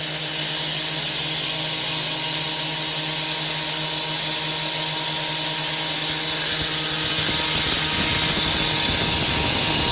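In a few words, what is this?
concrete saw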